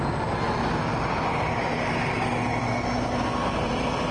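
Orion 05.501 CNG transit bus's rear-mounted engine running as the bus turns and passes close by, a steady low drone over street traffic noise.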